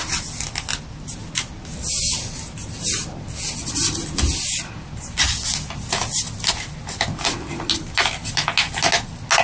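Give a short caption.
A sheet of origami colour paper being handled by hand, opened out, pressed and creased: faint, irregular rustling and scraping.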